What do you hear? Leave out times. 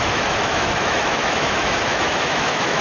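Heavy downpour.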